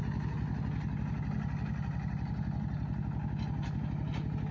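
An engine running steadily with a fast, even low throb. There are two light clicks near the end.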